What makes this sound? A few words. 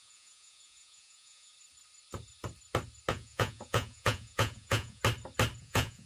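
chopping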